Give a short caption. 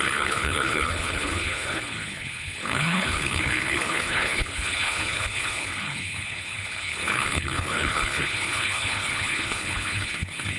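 KTM 450 SX ATV's single-cylinder four-stroke engine under hard riding, its pitch climbing and dropping over and over as the throttle is opened and shut through the gears. A few sharp knocks come through now and then.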